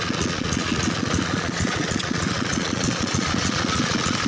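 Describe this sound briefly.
Single-cylinder diesel engine of a two-wheel walking tractor idling with a steady, rapid, even beat.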